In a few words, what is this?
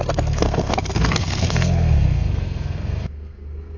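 car tyre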